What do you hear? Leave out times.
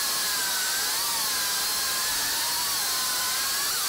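FPV quadcopter's motors and propellers heard from the onboard camera: a loud, steady buzzing whine with a hiss.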